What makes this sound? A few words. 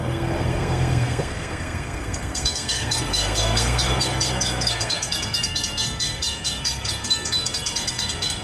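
crossing bell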